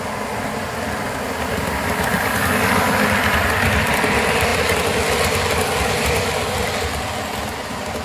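Model diesel-hauled passenger train running over the track and pointwork, its motor and wheels making a rumbling whir that swells as it passes close and fades away, with faint clicking of wheels over rail joints at its loudest.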